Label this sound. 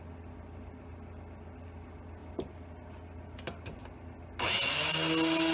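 valve seat grinder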